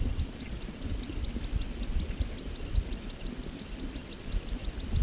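Wind buffeting the microphone in uneven gusts, over a rapid, even series of short, high chirps, about seven a second, that keeps on without a break.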